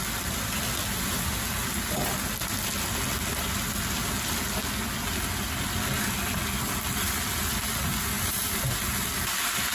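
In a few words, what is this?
frying meat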